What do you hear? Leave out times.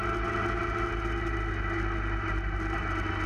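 Motorcycle engine running steadily while riding along, heard from the rider's own bike.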